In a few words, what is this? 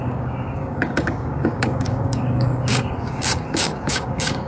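ratchet wrench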